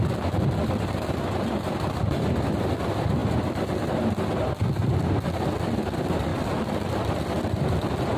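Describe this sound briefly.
A string of firecrackers going off in a rapid, unbroken crackle of bangs.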